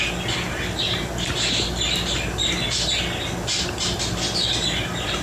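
Close-up chewing of a mouthful of honeycomb with the mouth closed: soft wet smacks and sticky clicks of the comb and wax in irregular short bursts, with a quick run of clicks about three and a half seconds in.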